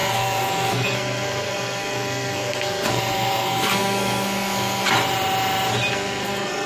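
Paper plate making machine running: a steady motor hum with several steady tones, broken by three sharp clacks, near the start and twice more about four and five seconds in, as the forming die presses.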